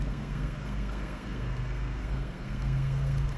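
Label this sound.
watch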